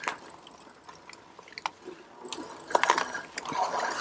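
HAOQI Cheetah full-suspension e-bike ridden over a rough dirt trail: scattered clicks and knocks from the tyres and bike going over the ground, with a cluster of sharp knocks about three seconds in and a crunching rustle near the end.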